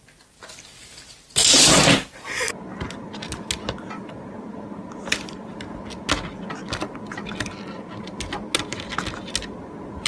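A loud burst of noise about one and a half seconds in. After it, a chihuahua's claws tap and scrape on a hard glossy tabletop as it paws at a piece of kibble: scattered sharp clicks over a steady low hum.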